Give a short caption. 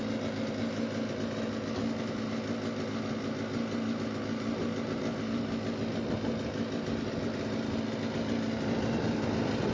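Turbocharged Polaris RMK 800 snowmobile's two-stroke twin idling steadily on its first start-up of the season after sitting all summer.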